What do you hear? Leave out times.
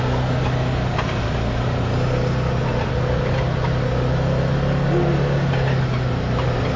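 Can-Am Maverick X3 side-by-side's three-cylinder engine running at a steady trail cruise, heard from the driver's seat.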